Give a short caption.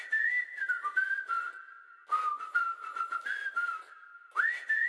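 A person whistling a short tune.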